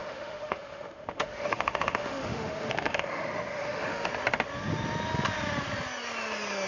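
Electric hand mixer with dough hooks kneading stiff yeast dough: the motor's pitch wanders up and down under the load and falls steadily near the end, with short runs of rapid clicking in the first half.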